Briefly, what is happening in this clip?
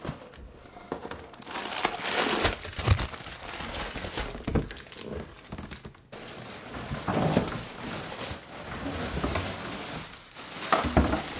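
Plastic wrapping and cardboard packaging crinkling and rustling as appliances are unboxed and handled, with scattered knocks and taps.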